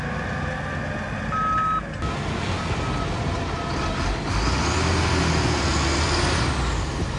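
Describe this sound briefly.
Diesel engines of SHANTUI bulldozers and dump trucks running under load, with a reversing alarm beeping in short, evenly spaced tones at intervals.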